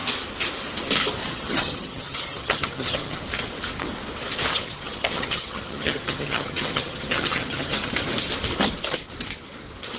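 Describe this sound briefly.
Hail coming down hard: a dense, irregular clatter of hailstones striking, with sharper, louder cracks among them over a steady low rush.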